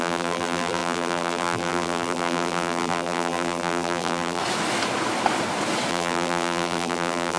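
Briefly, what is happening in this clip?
Steady rushing noise, like nearby running water.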